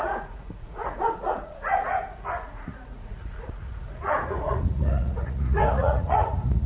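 Dog barking in a series of short barks. A low rumble comes in about four seconds in.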